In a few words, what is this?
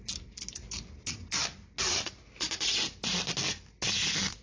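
plastic film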